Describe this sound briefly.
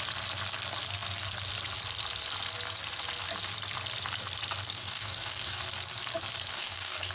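Sardines sizzling and crackling steadily as they shallow-fry in sunflower oil in a cast-iron pan.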